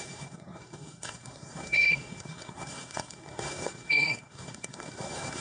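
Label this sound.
beeper collar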